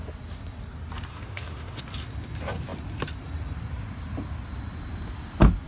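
Light clicks and rustles over a low steady rumble, then a car door slamming shut once, about five and a half seconds in: the rear side door of a 2018 Chevrolet Tahoe.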